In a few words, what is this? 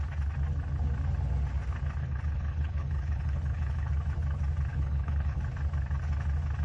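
car engine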